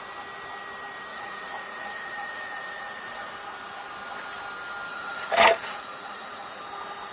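Boeing 737 vertical gyroscope rotor coasting down after power-off: a thin, high multi-tone whine slowly falling in pitch over a faint hiss. A single sharp click about five and a half seconds in.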